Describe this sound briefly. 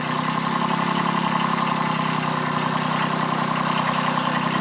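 Kubota B7001 tractor's small diesel engine running steadily while it winds in a hoist cable.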